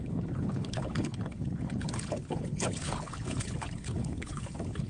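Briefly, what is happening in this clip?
Wind rumbling on the microphone over choppy open water beside a small boat, a loud, uneven low roar, with scattered light clicks and knocks from handling at the boat's side.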